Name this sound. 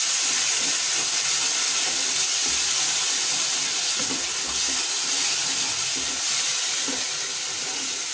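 frying food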